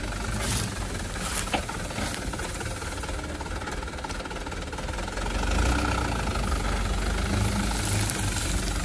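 Mitsubishi Fuso Colt Diesel truck's turbo-intercooled diesel engine running as the truck crawls over a rough field track, getting louder about five seconds in.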